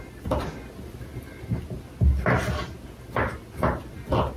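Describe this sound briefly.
Chef's knife chopping rotisserie chicken on a wooden cutting board: faint, irregular knocks of the blade on the wood.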